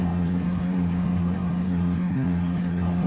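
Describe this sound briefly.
Shrimp pond aerator motors running with a steady, even low hum.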